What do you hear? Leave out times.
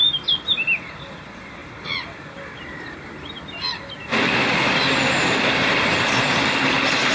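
Small songbirds chirping and trilling in short, high phrases over a quiet background.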